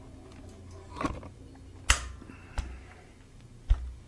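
A few sharp metal clicks and knocks, the loudest about two seconds in, as a magnetic cam-lock tool is handled and set over the cam sprocket bolts. A low steady hum runs beneath.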